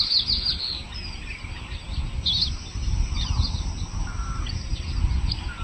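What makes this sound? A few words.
bird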